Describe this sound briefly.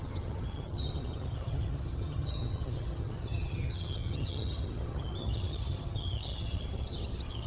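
Several songbirds singing and calling, short chirps and trills overlapping throughout, with a few high thin trills.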